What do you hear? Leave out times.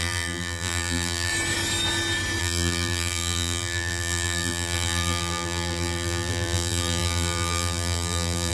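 Steel wheels of loaded freight hopper wagons rolling slowly over the rail, with high squealing and grinding of wheel on rail.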